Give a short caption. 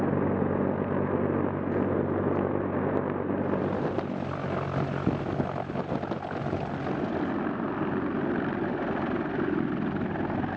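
CH-53E Super Stallion heavy-lift helicopter hovering close by: steady three-turbine and rotor noise throughout. The tone shifts abruptly several times where the footage cuts between shots.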